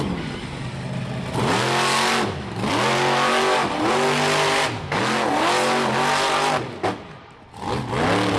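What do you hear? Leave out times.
Michigan Ice Monster monster truck's engine revving hard over and over.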